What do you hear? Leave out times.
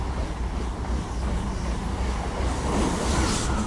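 An electric commuter train runs into the station, its wheels squealing in thin high tones over the rumble.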